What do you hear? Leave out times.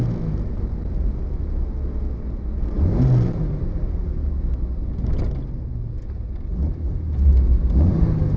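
MGB's four-cylinder engine heard from the open cockpit with wind buffeting the microphone.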